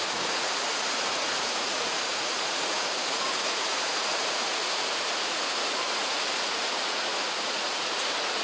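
Whitewater rapids rushing through a concrete artificial slalom channel: a steady, even hiss of churning water.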